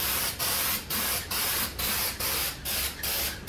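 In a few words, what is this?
spray paint can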